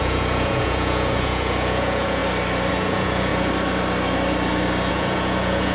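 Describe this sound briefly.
Wood-Mizer LT40 portable band sawmill running steadily as its saw head travels along a white oak board, resawing it; an even engine hum with no change in pitch or loudness.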